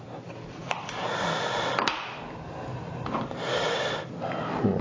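Handling sounds as mozzarella is tipped onto a small plate: two spells of rustling and scraping, about a second in and again near four seconds, with a few sharp clicks over a low steady hum.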